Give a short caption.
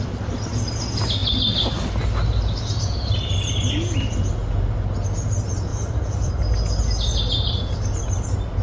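Birds chirping and calling in short, repeated phrases, over a steady low hum of outdoor background noise.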